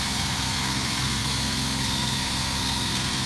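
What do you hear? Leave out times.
Packard Merlin V-12 engine of a P-51D Mustang running in flight, heard from inside the cockpit: a loud, steady drone whose pitch shifts slightly a few times.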